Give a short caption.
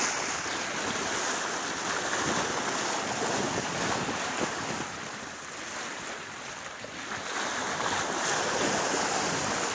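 Water rushing and splashing along a sailboat's bow as it moves through the sea, with wind buffeting the phone's microphone.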